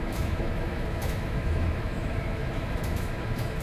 Tamsui-Xinyi Line, Taipei City - In the subway